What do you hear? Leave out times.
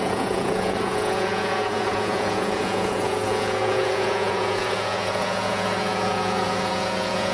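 Small unmanned crop-spraying helicopter spraying pesticide, its engine and rotor running steadily.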